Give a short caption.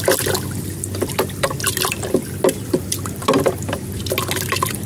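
Water sloshing and splashing in a plastic bucket as a hand stirs a powder into it.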